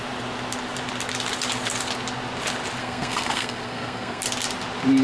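Clear plastic bags holding model kit parts sprues rustling and crinkling as they are handled, in scattered short bursts over a steady low hum; a brief vocal sound near the end.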